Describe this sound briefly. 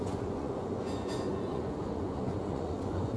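Electric tramcar running along the track, heard from inside the saloon: a steady rumble of wheels on rail with a faint steady hum, and occasional clicks over the rail joints.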